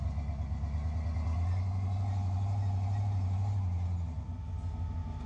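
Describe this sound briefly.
Rock-crawling vehicle engines working under load on a steep rock climb, revving up and down as the throttle is worked.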